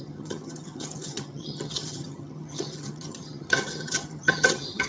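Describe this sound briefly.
Metal spoon clinking and scraping against the wire-mesh basket of an air fryer as oil goes onto the pakoras.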